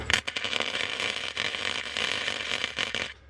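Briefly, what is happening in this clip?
MIG welder tack-welding a steel seat bracket.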